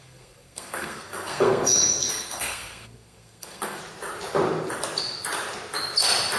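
Table tennis ball clicking back and forth between rubber bats and the table in quick rallies, each hit a sharp high 'pock'. There is a short break in play about halfway through.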